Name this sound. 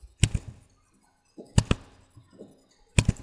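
computer mouse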